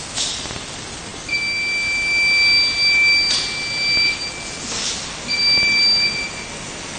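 An automated guided vehicle's warning buzzer sounding as it travels: a steady, high, pure-toned beep lasting about three seconds, then a shorter beep about a second later.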